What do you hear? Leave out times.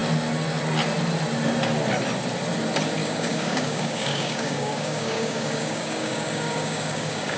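Excavators' diesel engines running on a construction site, their pitch rising and falling as the hydraulics work. Occasional metal clanks and knocks are heard.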